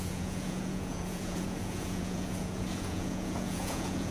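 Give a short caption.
A steady low machine hum over a constant noisy background, with a few faint clicks.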